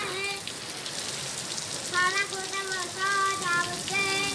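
Heavy rain pouring down, a dense steady hiss. From about two seconds in, a high voice speaks a few times over it.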